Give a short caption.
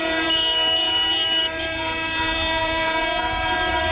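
Many car horns from a convoy sounding together, held as a steady, overlapping chord of several pitches, with individual horns dropping out and joining in.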